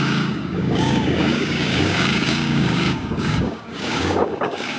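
Monster truck engine revving hard as the truck accelerates and launches over a row of scrap cars, the engine note dipping briefly a little past the middle before picking up again.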